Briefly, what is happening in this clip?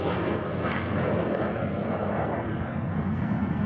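F-22 Raptor and P-51 Mustang flying past in formation: the jet's turbofan noise mixed with the Mustang's propeller engine, a loud steady drone with no let-up.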